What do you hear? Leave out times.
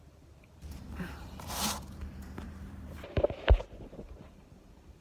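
Handling noise from a phone camera being moved and set down on a rubber gym floor.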